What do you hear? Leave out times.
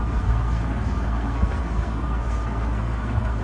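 A steady low background rumble with a few faint clicks.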